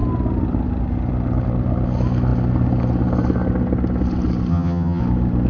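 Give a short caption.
An emergency vehicle's siren wailing, slowly rising and falling, over a steady low engine drone.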